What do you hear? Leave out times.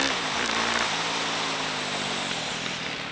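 Yamaha YZ450F's 450cc single-cylinder four-stroke engine, heard onboard, revving up and dropping back again and again as the bike is ridden hard on and off the throttle through corners. Several short gusts of rushing wind noise sweep over the microphone.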